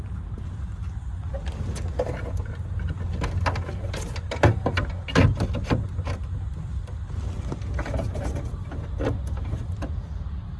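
Irregular small clicks, taps and scrapes of hands working inside an air conditioner's metal electrical box, handling the indoor circuit board and pushing its plug-in wiring connectors. The clicks are thickest about three and a half to five and a half seconds in.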